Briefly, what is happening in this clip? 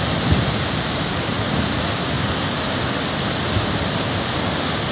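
Waterfall in full flood: a broad sheet of water pouring over rock ledges and rushing downstream, a steady, loud rush of water.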